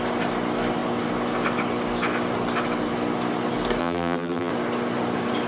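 A fountain pen's steel nib scratching faintly across paper in short strokes as lines and figures are written, over a steady low hum.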